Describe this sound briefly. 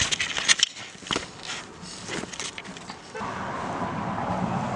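Handling noise from a camera almost falling.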